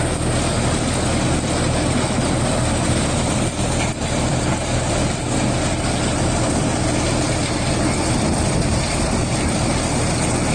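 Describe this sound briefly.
Tractor-driven corn thresher running steadily while ears of corn are fed into its hopper, the tractor engine and the spinning threshing drum making one continuous machine noise.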